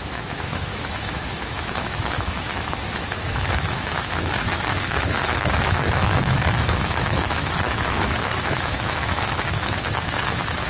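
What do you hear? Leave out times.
Rain falling steadily, heard as a dense patter of small drop ticks.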